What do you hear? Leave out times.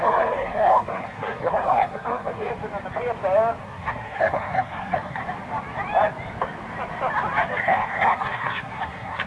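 A busload of passengers laughing and talking over one another, many voices at once, without a pause, over a steady low rumble, with the thin, muffled sound of an old cassette recording.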